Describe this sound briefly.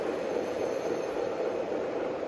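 Model trains running on the layout's track: a steady rolling rumble of wheels on rail as a train of tank cars passes close by.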